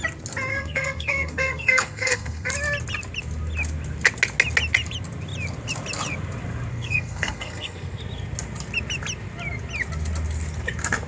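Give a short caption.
Young bekilus, green junglefowl × bekisar hybrid chicks, calling with a scatter of short high cheeps as they peck for food from a hand.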